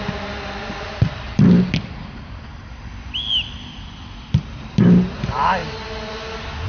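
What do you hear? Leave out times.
Football being kicked and caught in goalkeeper drills: a series of sharp thuds of ball on boot and gloves.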